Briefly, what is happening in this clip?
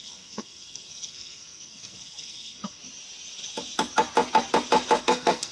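Hammer driving nails through a corrugated fibre-cement roofing sheet into a wooden rafter.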